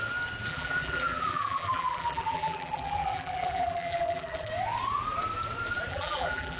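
Police car siren sounding a slow wail: the pitch rises, holds high, then falls slowly, twice over. Steady rain hiss runs underneath.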